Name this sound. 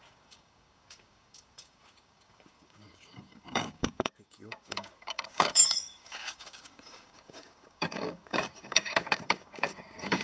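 tools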